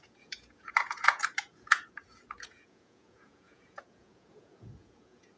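Small plastic toy trains handled in the hands: a flurry of light clicks and rustles, then a single click a little later.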